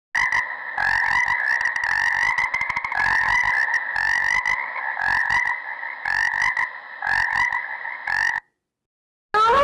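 A chorus of frogs croaking, a loud, continuous din of rapid pulsed calls that starts about half a second in and stops about a second before the end. Just before the end a wolf's howl begins, one long note that rises and then holds steady.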